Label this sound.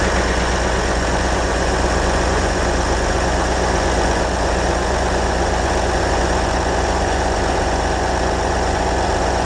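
diesel engine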